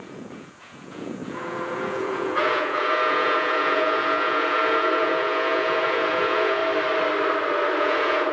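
Nickel Plate Road Berkshire steam locomotive No. 765 blowing its chime steam whistle in one long blast, several notes sounding together. The whistle comes in about one and a half seconds in, grows fuller and louder a second later, and is still held at the end.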